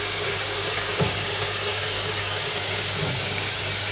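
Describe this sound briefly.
Aquarium running: a steady rush of bubbling water from the tank's aeration, over a low steady hum.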